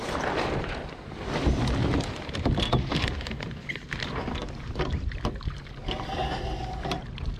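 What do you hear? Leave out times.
Gusty wind buffeting the microphone, over repeated knocks and clatter from the lines and fittings being handled on the deck of a Sunfish sailboat.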